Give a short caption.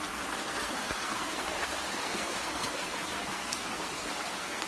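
Shallow rocky stream flowing and trickling over stones, a steady babble of running water.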